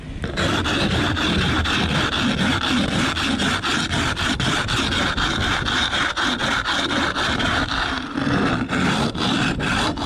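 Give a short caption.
Ice scraper scraping a crust of freezing-rain ice off a car's side window and roof in rapid repeated strokes, with a few short pauses. The ice is not frozen very hard.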